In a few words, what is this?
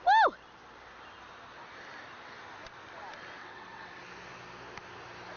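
child voice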